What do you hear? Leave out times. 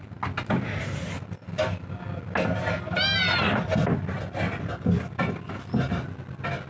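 Kittens meowing.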